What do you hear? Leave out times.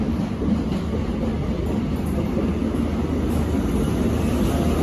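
GWR InterCity 125 departing: the diesel engines of its Class 43 power cars hum steadily under power while the coaches' wheels rumble over the rails with an occasional knock. The sound grows louder as the rear power car comes level.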